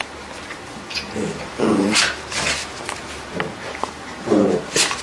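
West Highland White Terrier vocalising in rough play with a cat: two longer low calls, about two seconds in and again near the end, each topped by a short sharp yip.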